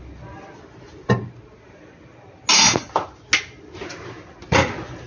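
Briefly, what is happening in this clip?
Aluminium cookware clattering.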